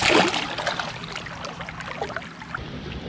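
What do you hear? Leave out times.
Shallow creek water running steadily.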